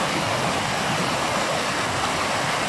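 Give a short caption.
A shallow, rocky stream rushing steadily over stones.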